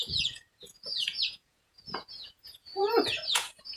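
Birds chirping: a run of short, high, falling chirps, several a second in small groups, with a few faint clicks between them.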